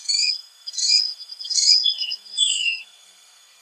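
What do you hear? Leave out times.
Birdsong: several birds chirping.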